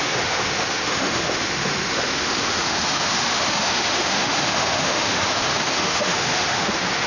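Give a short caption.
Steady hiss of water running through a flooded street.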